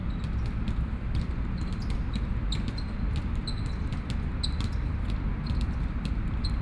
Sitting in the park, Traffic Sound, Playing basketball voice
Binaural recordings
Zoom H4n+ Soundman OKM II